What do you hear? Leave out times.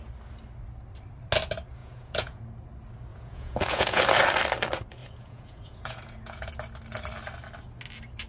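Agate stones and white tumbling-media pellets clicking and rattling against each other as they are dropped and stirred by hand inside a rubber rock-tumbler barrel. There are scattered single clicks and a few longer rattling spells.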